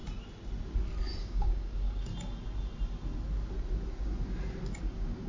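Computer mouse clicking a few times, in small groups a couple of seconds apart, over a steady low hum.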